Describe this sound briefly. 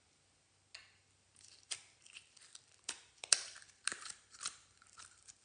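Slime squeezed and pressed by hand into glossy slime.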